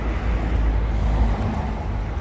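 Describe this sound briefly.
Wind blowing across the microphone: a steady rushing with a low rumble that swells and eases.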